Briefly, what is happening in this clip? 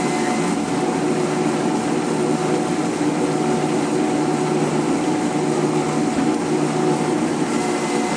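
A DZ-1 radish washing machine running: its electric motor hums and whines steadily while the spinning bristle brush rollers scrub a daikon radish under water, giving an even hiss.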